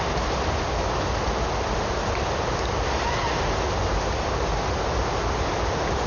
Creaking tree 1 internal and external, Vogelsang, Zehdenick, Germany - Same recording; external atmosphere sounds alone
Recorded with DPA4060 mics.
Brandenburg, Deutschland, 25 August, ~13:00